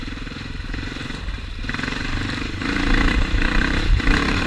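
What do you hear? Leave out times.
Dirt bike engine heard from the rider's helmet camera on a rough forest trail.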